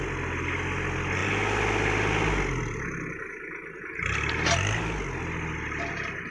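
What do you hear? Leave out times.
Kubota L3200 tractor's three-cylinder diesel engine running and repeatedly revving up and settling back as it drives the hydraulic crane grabber, with sharp clatter and knocks as oil palm fruit bunches are grabbed and dropped into the metal trailer.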